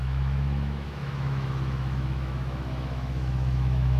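Piper J3 Cub's 65-horsepower engine and propeller running steadily as the plane taxis across grass, getting gradually louder toward the end.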